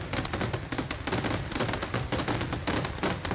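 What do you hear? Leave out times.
Kerala temple fireworks (vedikkettu).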